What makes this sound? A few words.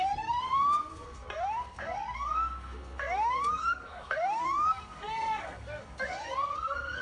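siren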